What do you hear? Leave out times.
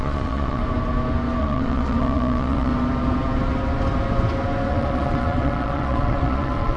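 Inside a 1992 Mercedes-Benz O405 city bus under way: a whining drivetrain tone rising slowly in pitch over the low rumble of the diesel, fading out and coming back a few times.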